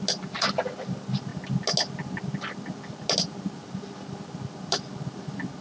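Computer mouse clicking: a handful of short, sharp single clicks one to two seconds apart, two of them close together about one and a half seconds in, against near silence.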